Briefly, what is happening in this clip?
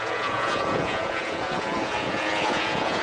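Racing motorcycle engines at high revs, several bikes passing one after another, their pitch repeatedly sliding down and climbing again through gear changes.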